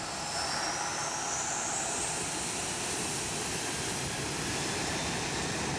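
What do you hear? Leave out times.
Boeing 737-700's twin CFM56-7B turbofan engines spooling up to takeoff thrust.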